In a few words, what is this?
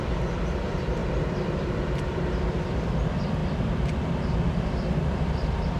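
ship engine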